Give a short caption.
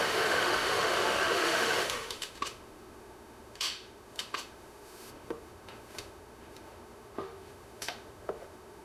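Stand mixer motor running as a flat beater mixes flour into cookie dough. It is switched off and on in short runs.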